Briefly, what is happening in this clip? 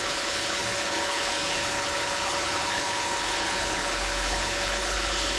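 iRobot Roomba robot vacuum running as it cleans, with a steady whirring hiss from its vacuum motor and brushes and a few constant whining tones over it.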